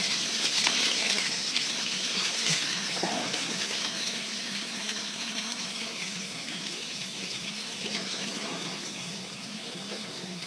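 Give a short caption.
Cubed redfish sizzling in shallow cooking oil in a skillet, the sizzle fading as the pieces are lifted out with a spatula. A few light taps and scrapes of the spatula against the pan and plate.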